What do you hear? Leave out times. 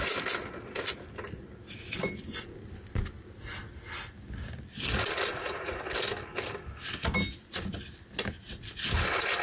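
Metal hand tools and engine pulley parts clicking and clinking as they are handled. There are scattered sharp clicks and knocks with quieter gaps between them, and quick runs of clicks a few times.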